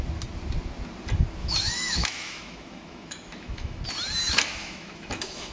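Cordless impact gun running the two brake-caliper mounting bolts in on an ATV's front brake, in two short runs, each ending in a whine that rises and falls in pitch. The bolts are only being run in, not tightened, with the gun.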